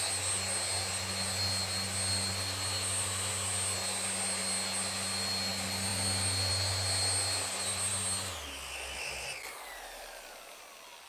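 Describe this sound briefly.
Porter Cable dual-action polisher running with a 3-inch compounding pad, compounding swirls out of car paint: a steady hum with a high whine.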